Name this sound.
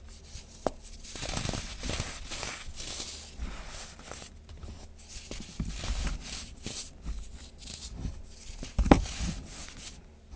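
baking soda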